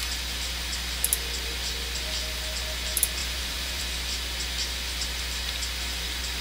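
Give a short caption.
A few scattered computer mouse clicks, single and in quick pairs, over a steady low hum.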